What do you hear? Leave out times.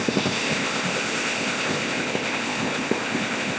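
De-watering pump equipment running steadily, a constant rushing noise, with scattered sharp knocks.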